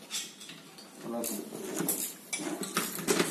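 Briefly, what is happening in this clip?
Steel gearbox parts clinking and scraping as a circlip is fitted onto a synchromesh gearbox main shaft with circlip pliers on a metal workbench. Irregular clinks throughout.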